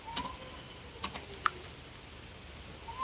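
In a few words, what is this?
typing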